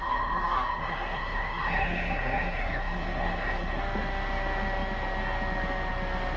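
Fire truck engine running steadily at a slow crawl, a loud low rumble with an even pulse. Over it, several long steady tones slowly sink in pitch.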